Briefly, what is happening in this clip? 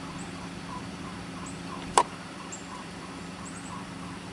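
Outdoor ambience.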